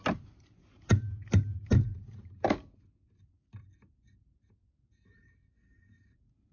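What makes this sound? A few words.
spark plug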